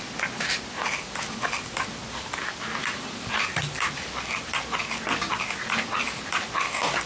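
Scissors snipping through yarn wound on a pompom maker: a run of short, irregular cuts, with one sharper snip near the end.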